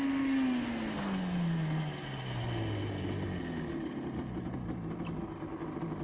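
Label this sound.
ATV engine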